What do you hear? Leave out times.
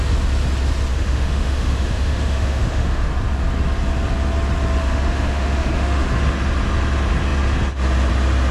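Longtail boat's engine running steadily under way, a constant low drone, with rushing wind and water noise over it.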